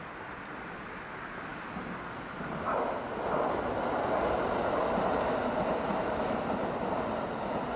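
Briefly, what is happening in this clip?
Electric train running past.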